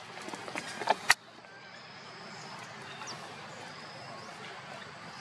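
Steady outdoor background noise with a few faint, short high chirps. Several sharp clicks fall in the first second and a half.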